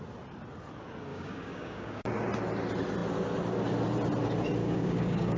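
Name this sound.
car horn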